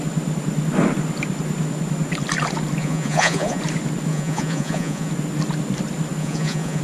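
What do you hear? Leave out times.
Lake water sloshing, with a few short splashes, as a large common carp is held in the shallows and released. A steady hiss and hum runs underneath.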